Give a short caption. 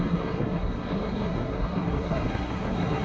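Steady wind buffeting the microphone over a wash of river water around a small aluminium fishing boat.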